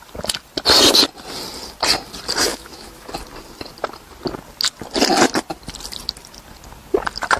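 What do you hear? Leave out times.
A man slurping and chewing instant noodles, close to the microphone.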